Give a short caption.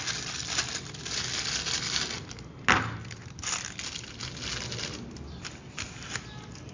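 Crinkly plastic soap wrappers being crumpled and torn off bars of soap, in bouts with short pauses, with a few sharp clicks between them.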